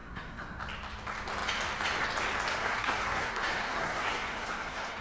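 Audience applauding, building over the first couple of seconds and thinning out near the end.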